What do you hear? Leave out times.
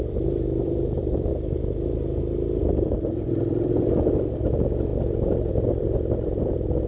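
Honda NC700 motorcycle's parallel-twin engine running as it rides along a gravel dirt track, its note rising and falling several times with the throttle, with stones and the bike clattering underneath.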